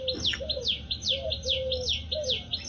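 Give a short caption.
Birds calling.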